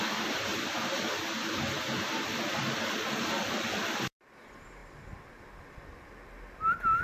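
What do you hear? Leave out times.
Saint Bernard puppies whimpering and yipping in short cries.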